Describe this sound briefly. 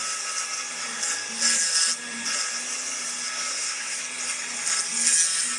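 A homemade CPC-RC55 kit CNC engraving machine carving a wooden plaque: a steady spindle whine under a hiss from the bit cutting the wood, which swells and eases as the tool moves.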